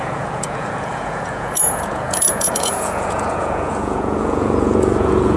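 A few light metallic clinks of a steel washer against threaded rod, in quick succession about two seconds in. From about two-thirds of the way through, a low vehicle engine hum grows steadily louder.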